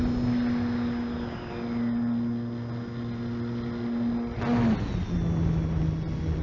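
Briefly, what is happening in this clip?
Parkzone S.E.5a model biplane's electric motor and propeller, heard from on board over wind rush. The motor runs at a steady pitch that steps up and down several times with throttle changes.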